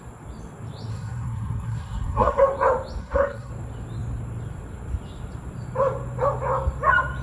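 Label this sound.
dog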